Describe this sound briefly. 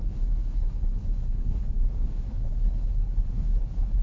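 Steady low rumble of a car's engine and tyres heard from inside the cabin while driving.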